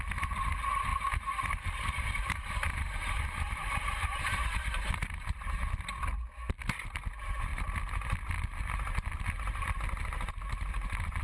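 Homemade radio-controlled tracked vehicle driving, its drive and tracks running with a continuous rumble, rattle and whine carried through the metal body. The noise dips briefly about halfway through.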